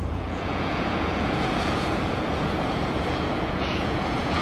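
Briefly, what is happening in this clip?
Steady outdoor background rumble and hiss with no distinct event; its colour shifts slightly a few times.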